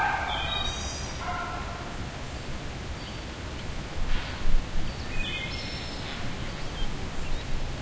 Evening Pennypack Park sounds
Recorded in Pennypack Park outside of Philadelphia, PA, USA, in May 2020.
bird, birds, birdsong, field-recording